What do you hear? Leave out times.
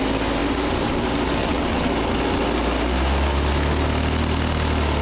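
Modified Craftsman lawn tractor's four-horsepower Briggs & Stratton engine running hard under load while driving up hills, its pitch rising and falling repeatedly as the throttle and load change.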